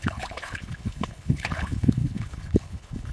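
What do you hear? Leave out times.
Wet mud and fish spilling from a woven basket into a plastic bucket in a quick patter.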